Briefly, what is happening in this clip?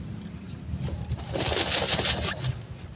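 Grey francolin hen and chicks shifting in dry soil.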